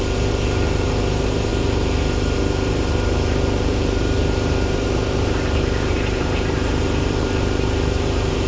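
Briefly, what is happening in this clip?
Hypertherm Powermax65 plasma cutter on a CNC table cutting sheet steel: a steady harsh hiss from the arc over a constant machine hum.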